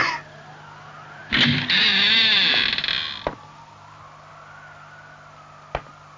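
A young girl crying out in a loud wail that starts about one and a half seconds in and lasts about two seconds, its pitch wavering, after a short sob at the start.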